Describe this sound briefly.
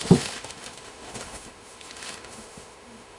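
Cardboard box rustling and scraping as a rabbit noses and shoves its flap.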